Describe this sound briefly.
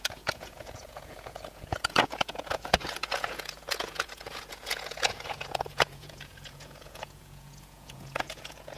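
Handling noise from reassembling an opened projector: irregular small clicks, taps and rustles of plastic casing, circuit board and wires as cables and connectors are fitted back in place.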